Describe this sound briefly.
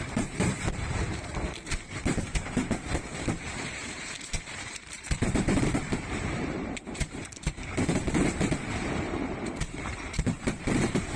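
Aerial fireworks display.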